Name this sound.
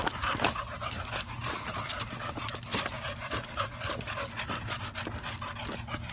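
dog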